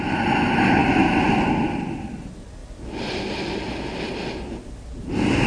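A man's slow, deep audible breathing in a resting yoga pose: three long breaths of about two seconds each, the first and last louder, the middle one quieter and hissier.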